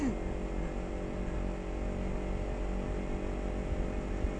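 Motorcycle engine running at a steady cruising speed while riding, a constant hum with no change in pitch.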